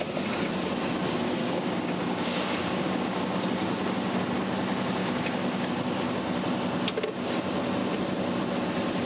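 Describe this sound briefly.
Mercedes-Benz Actros SLT heavy-haulage truck driving, heard from inside the cab: the diesel engine runs with a steady low hum, over road and tyre noise.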